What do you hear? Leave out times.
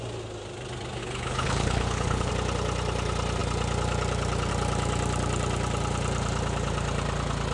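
Mahindra 265 DI tractor's three-cylinder diesel engine working in sand, its speed rising and falling over and over.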